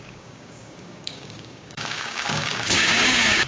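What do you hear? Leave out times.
Onions and curry leaves frying in hot oil in a non-stick kadai, sizzling, with a wooden spatula stirring and scraping the pan in light clicks.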